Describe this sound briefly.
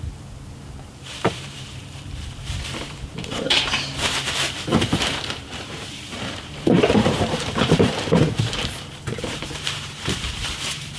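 Bubble wrap and plastic packaging being unwrapped and crinkled by hand.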